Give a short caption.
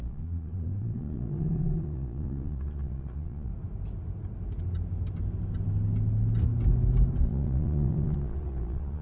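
Jaguar XKR's supercharged V8 heard from inside the cabin while driving, its note climbing and dropping back several times as the car pulls away and changes gear, over steady road and tyre noise.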